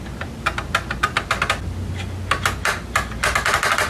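A run of light, sharp clicks at an uneven pace, coming faster and louder in the last half-second or so, like fingers typing on keys.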